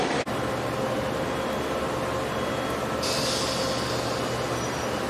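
Passing train noise that cuts off abruptly under half a second in, followed by the steady hum of an EO class electric locomotive standing at the head of a commuter train, with a brief high hiss a little past halfway.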